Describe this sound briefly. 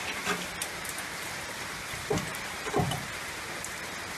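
Brake caliper and pads being handled by hand, giving a few short metal knocks and clinks.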